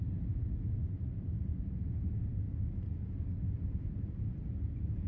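Steady low rumble of a Boeing 787 Dreamliner heard from inside its cabin as the airliner moves along the ground at night: jet engine noise mixed with the rumble of rolling on the tarmac.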